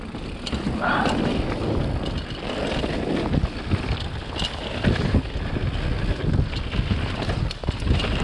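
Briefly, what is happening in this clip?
Wind buffeting the microphone of a chest-mounted camera during a fast ride: loud, gusting rumble with irregular rattles and knocks throughout.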